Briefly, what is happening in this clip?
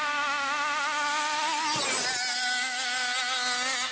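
FG Baja large-scale RC car's two-stroke gas engine running as the car comes up the road, growing steadily louder.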